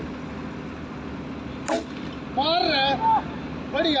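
A single sharp crack of a cricket bat striking the ball about two seconds in, the loudest sound here, followed by a man's shout.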